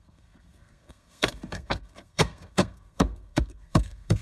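A run of sharp plastic knocks, about two or three a second, beginning about one and a half seconds in: a hand tapping the Perigon mirror camera into place on a Ford Explorer side mirror.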